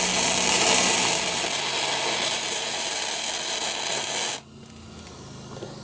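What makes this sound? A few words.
welder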